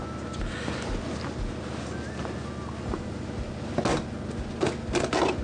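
A sharp knock about four seconds in, followed by a few lighter knocks: a freshly baked loaf being turned out of its metal loaf tin.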